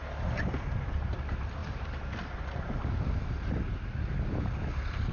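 Wind buffeting an action camera's microphone, a steady low rumbling flutter, with a few light knocks and clicks of gear handling.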